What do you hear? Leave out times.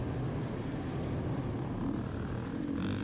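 Enduro motorcycle engine under way, its revs rising and falling over and over as the throttle is worked.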